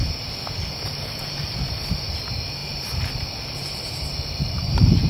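Crickets in a steady chorus, several high-pitched tones layered together. A low rumble rises briefly at the start and again near the end.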